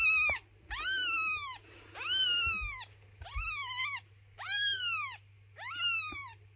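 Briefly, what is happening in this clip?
Newborn kitten mewing.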